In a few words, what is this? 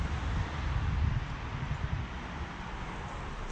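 rustling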